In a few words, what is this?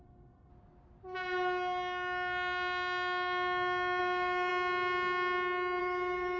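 air raid siren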